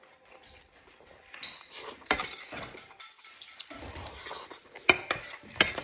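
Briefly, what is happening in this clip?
A metal spoon scraping and clinking on an enamel plate as food is scooped up, in irregular bursts with mouthfuls chewed in between.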